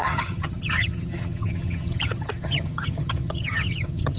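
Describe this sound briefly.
A flock of chickens clucking and giving many short overlapping calls while they peck at a food bowl.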